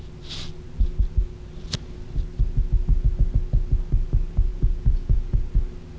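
Soft, low thumps in a quick, uneven rhythm, about four a second, starting about a second in, the first few louder. A faint steady hum lies under them, and there is a short breathy rush at the very start.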